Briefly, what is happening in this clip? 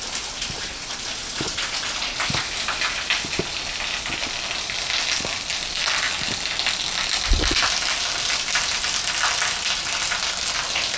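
Water splashing at a small waterfall.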